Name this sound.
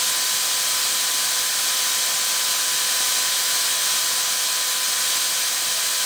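electric drill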